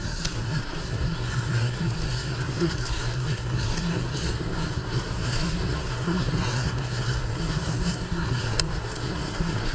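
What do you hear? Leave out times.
Mountain bike riding at speed: steady wind rush and rumble on the action camera's microphone, with tyre and frame noise and a few sharp clicks or rattles.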